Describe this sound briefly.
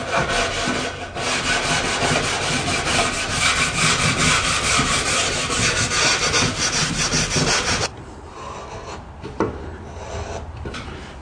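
Continuous rasping and rubbing of a tool working a hardwood board, with a few short breaks.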